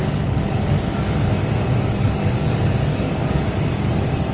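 Steady low mechanical hum and rumble of factory machinery, with an automatic fabric-spreading machine running along its cutting table.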